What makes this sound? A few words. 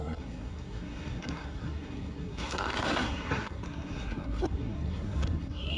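background noise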